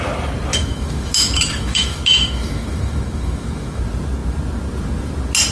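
A metal spoon clinking against small metal bowls and serving dishes: a quick run of clinks with short ringing between about a half and two and a half seconds in, then a single clink near the end.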